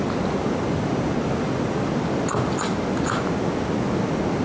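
Three small, sharp clicks in quick succession about halfway through, from hands handling and stripping a battery lead at a tablet's circuit board, over a faint steady hiss.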